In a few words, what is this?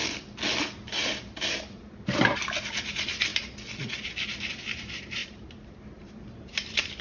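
scrubbing brush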